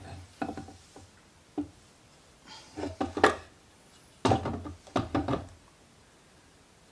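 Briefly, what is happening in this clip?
Clunks and scraping of the mechatronic unit of an Audi DL501 (0B5) seven-speed dual-clutch transmission being worked free and slid out of the transmission housing. The knocks come in three short clusters.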